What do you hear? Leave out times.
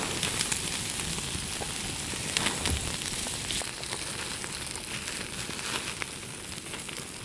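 Seasoned meat sizzling as it fries.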